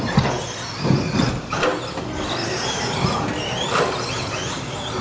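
1/10-scale RC stadium trucks racing on an indoor dirt track: motors whining up and down in pitch over the scrabble of tyres on dirt, with a few sharp knocks in the first two seconds.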